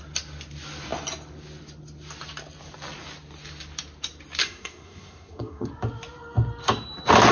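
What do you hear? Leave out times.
Cordless drill with a 3/4-inch bit boring out the bung hole of a plastic stock tank.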